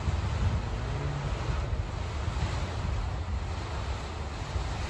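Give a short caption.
Strong, gusty storm wind rushing steadily and rumbling hard on the microphone as monsoon rain begins to fall.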